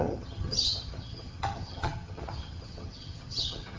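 A bird chirping: short, high, falling calls twice, about half a second in and near the end. Between them come a few light knocks and clicks from the paint roller and tray being worked.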